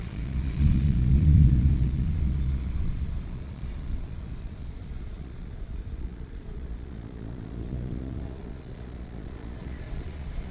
Rende 2nd Rd., Bade Dist., Taoyuan City - Thunderstorms
This month is almost thunderstorms every afternoon, birds sound, Thunderstorms, Traffic sound